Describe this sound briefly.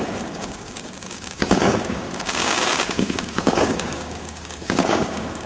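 Night Sky Storm Cat 3 combination Roman candle firing.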